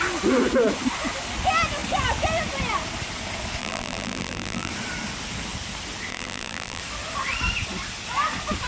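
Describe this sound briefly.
Splash-pad water jets and a fountain pouring water, a steady hiss of spraying and falling water.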